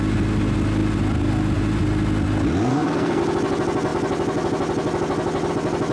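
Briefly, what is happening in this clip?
Rally car engine revving hard through the gears, its pitch climbing and dropping back at each of several upshifts.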